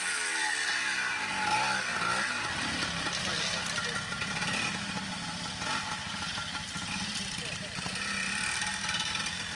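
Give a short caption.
Classic trials motorcycle engine working at low revs as it climbs a steep wooded section.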